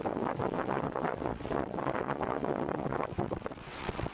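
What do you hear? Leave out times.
Floodwater rushing and churning as it pours through a breach in an earthen embankment, mixed with strong wind buffeting the microphone.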